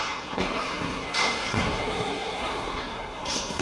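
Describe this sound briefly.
Punches landing on a hanging heavy punching bag.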